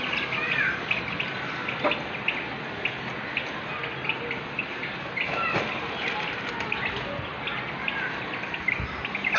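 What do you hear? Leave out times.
Chicks peeping faintly.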